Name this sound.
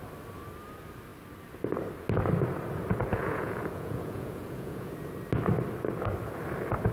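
fireworks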